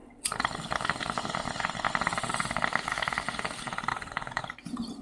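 Water bubbling rapidly through a small glass dab rig as a dab is inhaled, starting abruptly about half a second in and stopping about five seconds in.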